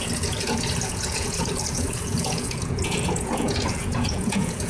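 Battered chicken pieces deep-frying in hot oil in a wire fryer basket: steady sizzling and crackling, with many sharp pops and clicks through it.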